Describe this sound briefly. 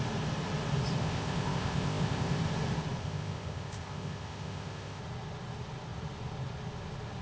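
Coleman Mach 10 rooftop RV air conditioner's blower running with a steady whoosh and a low hum.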